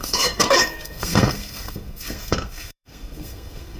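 Steel spatula scraping and clinking against a kadhai as grated carrot and melting sugar are stirred: a few short scrapes and knocks, then a brief gap about three seconds in and quieter sound after.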